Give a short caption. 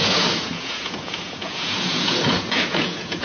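Plastic toy gate-door panels being handled and fitted into a Playmobil fire-station extension.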